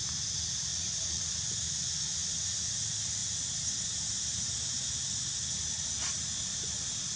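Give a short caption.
A steady high hiss over a low rumble.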